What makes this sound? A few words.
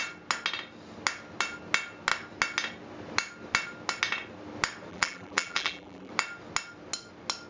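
hammer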